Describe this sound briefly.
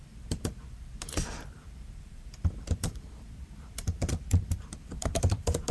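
Keystrokes on a computer keyboard.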